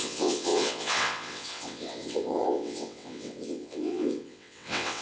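Domestic pigeons cooing in a cage: a few low, wavering coos. A short sharp rustle or knock about a second in.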